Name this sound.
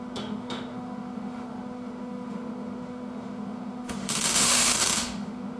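welder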